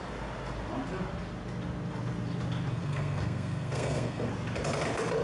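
A one-handed trigger bar clamp being set onto a pine panel frame and squeezed shut. A run of clicks and knocks starts about three and a half seconds in, over a low steady hum.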